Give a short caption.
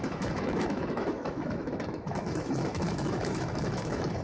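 Fireworks.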